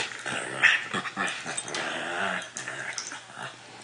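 A Rottweiler puppy and another puppy growling and grumbling as they play-fight, loudest in the first two and a half seconds and quieter toward the end.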